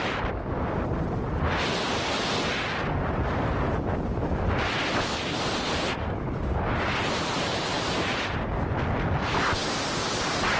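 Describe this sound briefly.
Wind buffeting the microphone.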